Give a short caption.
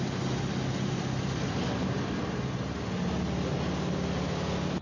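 Honda two-wheeler engine running steadily with a low, even hum.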